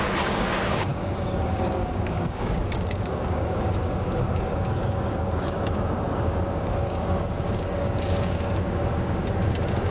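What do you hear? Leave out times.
Steady road and engine rumble heard from inside a moving car, deepest in the low end with a faint steady hum above.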